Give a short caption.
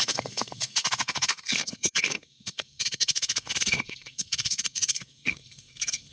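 Woodworking hand tools scraping and shaving wood in quick, repeated strokes, starting with a knife whittling a wooden piece.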